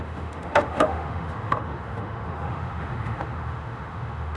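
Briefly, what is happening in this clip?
Scattered sharp clicks and knocks, about eight in all, from hands and parts being handled in a car's engine bay, over a steady low hum.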